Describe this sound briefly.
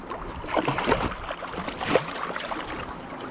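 Wind buffeting the microphone and water lapping against a bass boat's hull.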